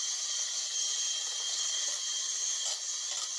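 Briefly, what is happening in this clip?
Electric hand mixer running steadily, its beaters whisking whipped eggs as icing sugar is added for a sponge batter.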